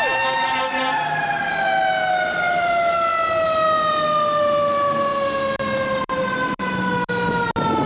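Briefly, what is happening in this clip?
Fire truck's mechanical siren winding down.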